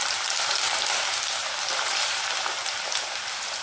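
Washed elephant yam (chena) pieces deep-frying in hot oil in a steel kadai. A steady sizzle is dotted with many small pops and crackles as the moisture in the yam spits in the oil, easing off slightly toward the end.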